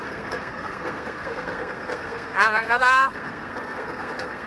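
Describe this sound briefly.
A man laughing and whooping while riding a zipline, over a steady rushing noise of the ride.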